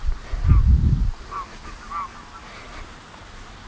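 A few faint, short honks of geese, with a louder low rumble about half a second in.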